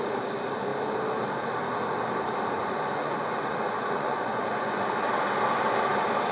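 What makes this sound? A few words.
traffic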